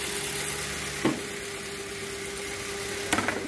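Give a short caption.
Hyundai Elantra 1.6 DOHC 16-valve four-cylinder engine idling steadily while misfiring, its rough running the sign of a cylinder not firing properly, which the mechanic suspects is electrical (ignition coil). Three sharp knocks sound over the idle.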